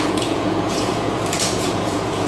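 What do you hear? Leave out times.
A small packet being handled and opened, with scattered crinkles, rustles and snips, over a steady low hum.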